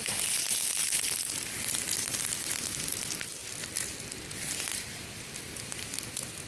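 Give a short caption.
Close rustling and crackling from handling, a towel being shifted over a wooden box amid dry plant litter.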